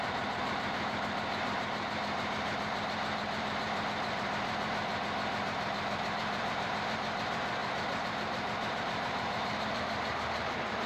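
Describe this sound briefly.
Inboard marine diesel engine running at a steady idle on its first test run after installation.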